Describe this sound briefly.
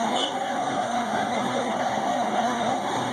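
Truck engine running steadily to power a truck-mounted Hiab knuckle-boom crane's hydraulics while the crane holds a forklift on its hook.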